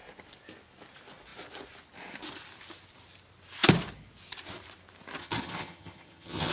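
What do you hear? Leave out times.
Footsteps on gravel and the handling of heavy flat stone slabs.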